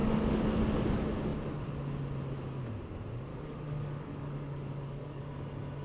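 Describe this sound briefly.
Honda CB650F's inline-four engine running at road speed under heavy wind rush on the microphone.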